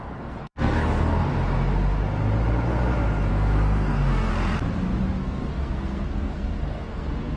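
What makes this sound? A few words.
traffic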